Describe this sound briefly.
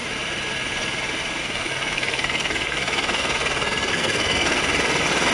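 Helicopter's turbine engine and rotor running on the ground.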